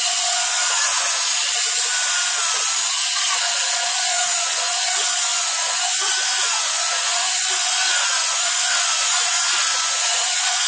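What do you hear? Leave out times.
Ryu angle grinder converted to a mini chainsaw, running under load as the chain cuts through a guava log, its whine wavering as it bites.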